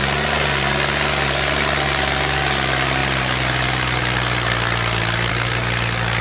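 Tractor diesel engine held at high revs under a heavy pulling load, a loud, steady drone that holds one pitch, with the tractor straining hard enough to rear its front wheels off the ground.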